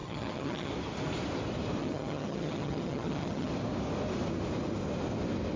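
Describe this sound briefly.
London Underground 1973 Tube Stock train running alongside the platform.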